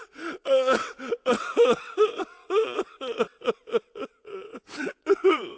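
A comic crying voice, sobbing and wailing in short broken sobs with a wavering, bending pitch.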